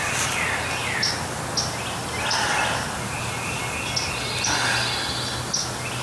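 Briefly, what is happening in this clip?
Small birds chirping in quiet outdoor air.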